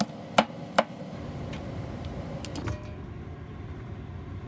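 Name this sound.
knife chopping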